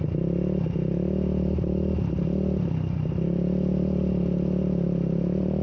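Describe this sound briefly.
Quad (ATV) engine running hard through dune sand, its pitch rising and falling with the throttle.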